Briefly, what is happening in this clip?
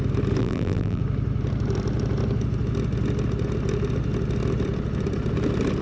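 Indian touring motorcycle's V-twin engine running steadily at low speed on a dirt road, with clatter from the rough unpaved surface.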